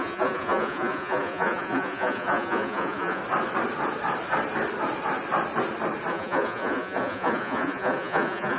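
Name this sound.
ride sound effect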